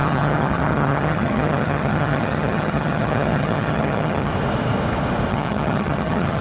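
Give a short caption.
Boeing 737-800's CFM56 jet engines running at taxi power.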